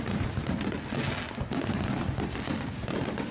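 Fireworks going off in a dense barrage: rapid, overlapping cracks and bangs with no break between them.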